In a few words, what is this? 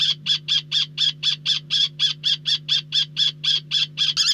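kestrel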